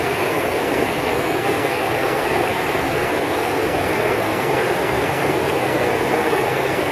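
Steady rushing of floodwater flowing fast down a trail, an even noise with no breaks.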